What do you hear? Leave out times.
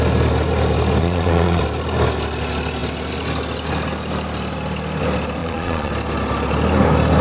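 Sonalika DI-50 RX tractor's diesel engine running steadily as it pulls a rotary tiller through the soil.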